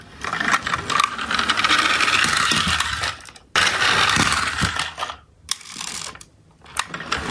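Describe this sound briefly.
Toy garbage trucks' geared drive motors whirring in two long stretches, as the little trucks are wound against the floor and run, with clicks and knocks between.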